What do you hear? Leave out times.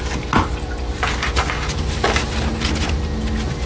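Cat shifting about inside a cardboard box: scattered scratches and rustles of claws and fur on cardboard.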